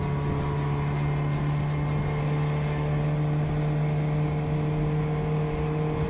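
A 140-horsepower outboard motor running at speed, a steady drone that climbs slightly in pitch, over the rush of the boat's wake.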